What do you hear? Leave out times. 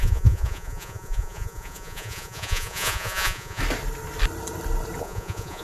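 Cooking at a gas stove: broth simmering in an enamelled cast-iron pot, with scattered knocks and clinks of utensils.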